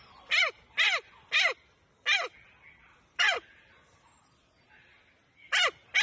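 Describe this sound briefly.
Macaque calling.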